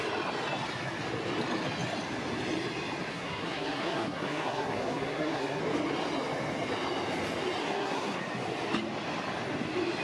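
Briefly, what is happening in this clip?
Container and tank wagons of a freight train rolling past at close range, wheels clattering steadily over the rail joints, with a thin wavering squeal from the wheels.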